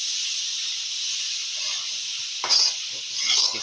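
Spatula stirring and scraping a crumbly flour mixture around a wok on a hot stove, over a steady sizzling hiss. A couple of louder scrapes come in the second half.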